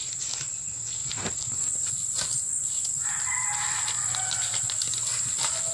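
Footsteps in flip-flops on dry leaves and brush, with scattered crackles, over a steady high-pitched insect drone. A faint distant call comes about three seconds in.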